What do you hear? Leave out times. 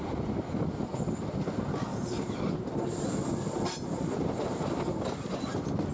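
High Speed Train's Mark 3 coach running out of a station, with a steady rumble.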